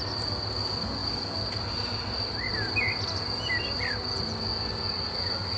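Honeybees buzzing faintly around an open hive under a steady, high-pitched insect trill, with a few short chirps near the middle.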